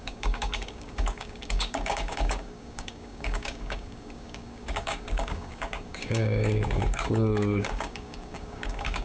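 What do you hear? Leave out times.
Computer keyboard typing: irregular runs of keystroke clicks with short pauses between them.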